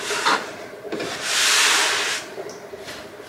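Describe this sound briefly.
Hands rubbing and sliding over the plastic shell of a robot vacuum cleaner while its packing tape is handled and removed.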